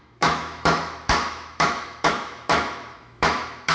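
Hammer striking the old door jamb over and over, about eight blows at a little over two a second, each ringing out briefly.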